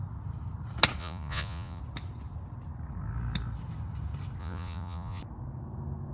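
Golf iron striking a ball twice: a sharp crack about half a second in, the loudest sound, and a fainter one near the end.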